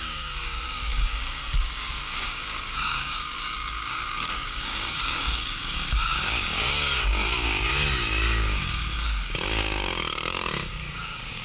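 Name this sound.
dirt bike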